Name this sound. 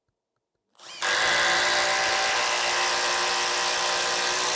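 impact driver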